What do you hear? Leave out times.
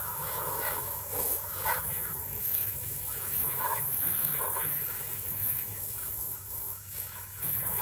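Garden hose spray wand jetting water onto a fabric yurt window panel to wash it: a steady hiss of spray with water spattering on the fabric, rising and falling a little as the spray moves.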